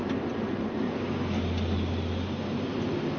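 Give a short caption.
Hino 500 truck's diesel engine running, heard from inside the cab on a rough dirt road, with scattered knocks and rattles from the cab over bumps.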